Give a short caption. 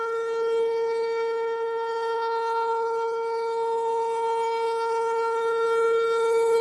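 American Signal T-128 rotating electromechanical warning siren sounding a steady Full Alert tone on one unchanging pitch during a routine test. The level swells and dips gently as the horn turns.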